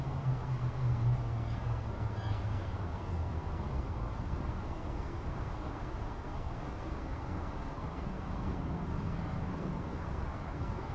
Spring St SE, Smyrna, GA, USA - Recording In A Gazebo
A recording of Smyrna Market Village as heard from under a gazebo. There are lots of traffic sounds around this area, but you can also hear some sounds coming from nearby shops.
Cobb County, Georgia, United States of America, 21 February 2020